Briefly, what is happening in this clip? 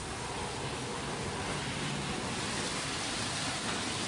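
Automatic car wash's big rotating brushes spinning and scrubbing a car's front amid spraying water: a steady rushing hiss.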